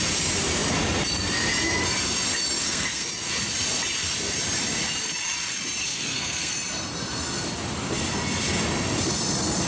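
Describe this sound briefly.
Freight train of boxcars, tank cars and covered hoppers rolling past close by: steel wheels rumbling and clattering over the rails, with high-pitched wheel squeal that comes and goes as the cars take the curve.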